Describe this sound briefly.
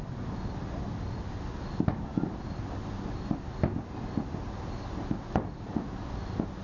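Aerial fireworks shells bursting.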